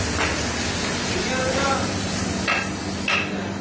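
Steady background noise with a low hum, and three sharp clicks or knocks in the second half.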